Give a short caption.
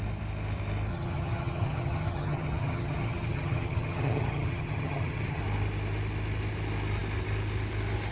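Vermeer M475 trencher's engine running steadily at constant speed.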